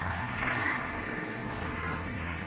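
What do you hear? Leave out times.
Aircraft engine sound from a display plane flying past.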